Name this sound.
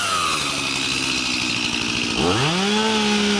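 chainsaw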